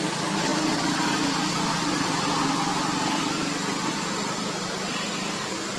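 Steady mechanical hum, like a motor running, over a wide hiss; the hum fades somewhat about halfway through, and there is a short click near the end.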